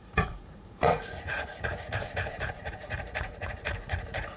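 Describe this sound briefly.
Kitchen knife chopping garlic cloves on a wooden cutting board.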